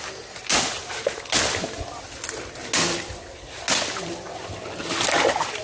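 Grass and brush being slashed back with a blade to clear a spot. There are four sharp swishing cuts about a second apart, then a softer rustle near the end.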